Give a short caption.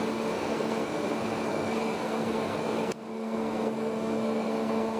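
Contour electric radiator cooling fans running, a loud steady rush of air with a motor hum, pulling air through a three-row radiator and AC condenser.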